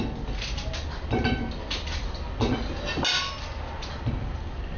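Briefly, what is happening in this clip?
A table knife and plates clinking as a cucumber is cut over a plate: scattered sharp taps and clicks.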